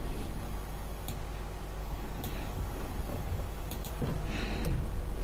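A few sharp, isolated clicks of a computer mouse and keyboard keys while code is being edited, a second or more apart with a quick double click about four seconds in, over a faint low hum.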